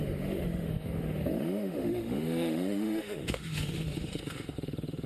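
Motocross bike engine running hard, its revs dipping and then climbing before cutting back abruptly about three seconds in. A sharp clattering hit follows, with dirt spraying, and the engine drops to a slow, even putter near the end.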